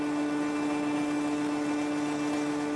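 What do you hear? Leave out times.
Thread rolling machine running with its two grooved dies turning: a steady mechanical drone with one strong low hum and several higher overtones over a light hiss, unchanging throughout.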